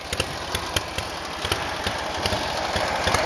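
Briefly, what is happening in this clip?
Briggs & Stratton lawn-mower engine on a homemade go-kart, running with a rapid popping exhaust note from its short pipes.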